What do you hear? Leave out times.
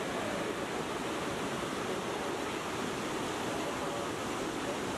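Fast mountain river, the Parvati, rushing over rocks in white-water rapids: a steady, unbroken rush of water.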